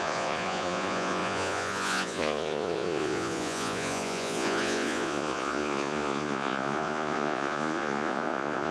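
Several speedway motorcycles' 500 cc single-cylinder methanol engines racing together, their pitch rising and falling as the riders throttle off and on.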